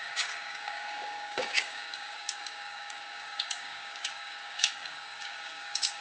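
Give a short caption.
Light, separate clicks and taps of small rotary-tool bits and accessories being handled and picked out of a foam-lined aluminium case, about a dozen at irregular intervals. A faint steady whine runs underneath.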